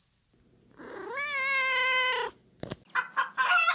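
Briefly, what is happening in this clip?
Domestic cats meowing.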